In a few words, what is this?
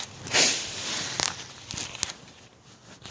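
dry leaves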